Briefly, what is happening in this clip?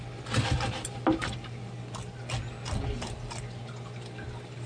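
Savannah monitor eating an earthworm.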